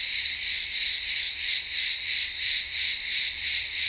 Ulupınar Mahallesi, Çıralı Yolu, Kemer/Antalya, Turkey - Cicadas daytime
Aylak Yaşam Camp, cicadas in daytime